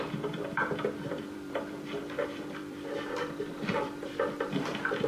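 Handling noise from a homemade electric guitar being lifted and settled onto the lap, heard as scattered clicks and knocks over a steady amplifier hum.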